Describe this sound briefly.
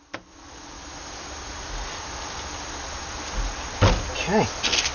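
A steady buzzing workshop hum runs under a few light knocks as the pressure washer pump is handled on the bench.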